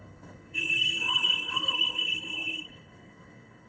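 A loud, steady high-pitched beep or buzzer-like tone starts abruptly about a second in and lasts about two seconds, with a faint voice underneath.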